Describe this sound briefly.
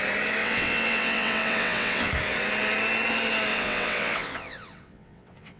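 Electric hand mixer running steadily as its beaters whip thick cream cheese frosting in a bowl, with a couple of light knocks of the beaters against the bowl.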